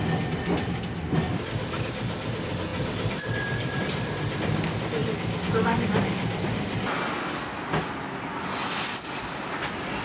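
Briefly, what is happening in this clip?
Nagasaki streetcar.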